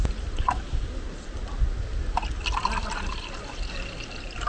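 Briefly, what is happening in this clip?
Water dripping: a few separate drops plopping.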